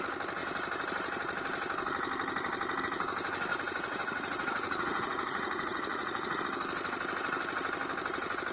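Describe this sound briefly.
Agria 1900 walk-behind tractor's engine running steadily under load as it pulls a homemade cultivator through grassy ground.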